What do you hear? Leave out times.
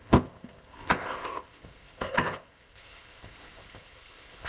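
Kitchen clatter: irregular knocks and clinks of utensils and crockery over a pan of pasta boiling on the hob.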